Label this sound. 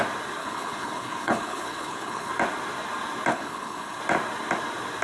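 dishwasher door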